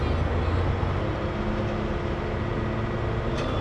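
Steady low rumble of an idling engine, with a single short click about three and a half seconds in.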